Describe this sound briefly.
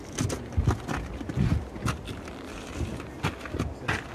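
Scattered scuffs, knocks and scrapes of a person crawling out through a narrow opening in rough basalt lava rock: hands and shoes scraping and tapping on the rock and loose grit, in short irregular bursts.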